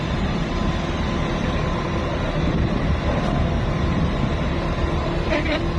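Steady low rumble of ship's engines and machinery running, with a faint steady hum over it. A brief sharper sound cuts in near the end.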